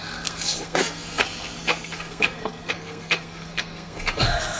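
Close-miked eating sounds of noodles from tteokbokki being slurped and chewed: many short wet mouth clicks and smacks at an uneven pace, with a brief louder slurp about four seconds in. A faint steady hum runs underneath.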